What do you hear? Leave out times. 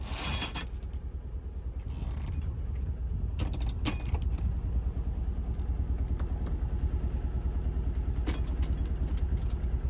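Reefing line being hauled in through the blocks and deck organiser of a sailboat's single-line reefing system, pulling the mainsail down to a reef.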